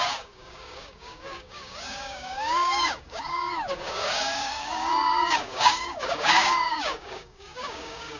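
FPV racing quadcopter's 2205 2000kv brushless motors and 5-inch tri-blade props whining, the pitch rising and falling in swoops as the throttle is punched and cut, with several brief drops in sound.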